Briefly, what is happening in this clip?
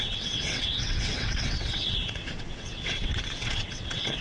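A camera housing scraping and sliding over snow-covered ice: a steady, wavering hiss broken by scattered knocks.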